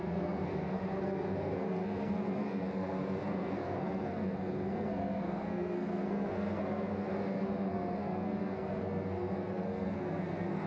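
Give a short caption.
Many saloon stock car engines running together as a pack laps the oval, a steady loud blend of engine notes whose pitches drift up and down as the cars accelerate and lift through the bends.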